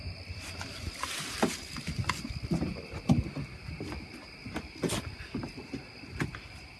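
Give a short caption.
Steady high chirring of night insects, with scattered sharp knocks and clicks and a few brief rustling rushes.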